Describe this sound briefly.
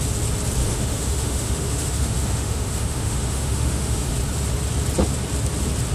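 Road noise inside a moving car's cabin.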